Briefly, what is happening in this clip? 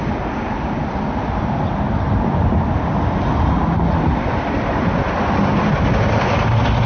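A motor vehicle passes close by over a steady low rumble of traffic.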